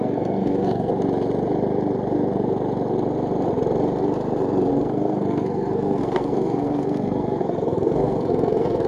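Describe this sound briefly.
Walk-behind rotary lawn mower's Briggs & Stratton single-cylinder petrol engine running steadily under load while cutting grass.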